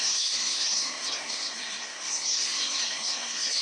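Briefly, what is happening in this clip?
Small birds chirping constantly in a dense, overlapping chorus of short high chirps, over a faint steady high whine.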